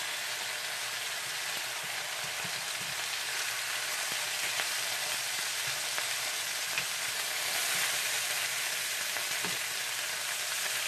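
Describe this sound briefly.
Chicken breasts sizzling steadily as they sear in hot olive oil in a frying pan, with now and then a light tap of a utensil turning the pieces.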